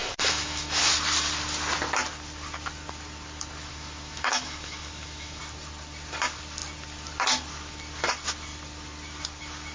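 Scattered sharp little clicks and taps, about eight in all, from small metal earring hooks and pliers being handled on a workbench, over a steady low hum.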